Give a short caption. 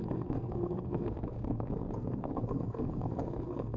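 Mountain bike rolling fast down a dirt trail: tyres on loose ground with frequent small rattles and clicks, under steady wind rush on the microphone.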